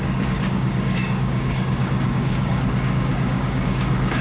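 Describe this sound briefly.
MÁV M41 diesel-hydraulic locomotive's engine running steadily as it pulls its train away.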